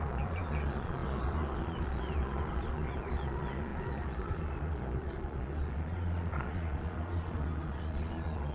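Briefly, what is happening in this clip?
Evening outdoor ambience: scattered short bird calls and chirps over a steady high insect drone and a constant low rumble.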